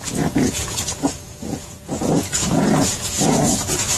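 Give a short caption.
Dogs play-fighting.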